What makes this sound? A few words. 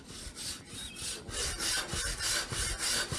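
hand saw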